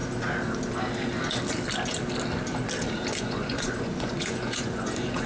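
Close-miked chewing of rotisserie chicken: a long run of irregular wet mouth clicks and smacks.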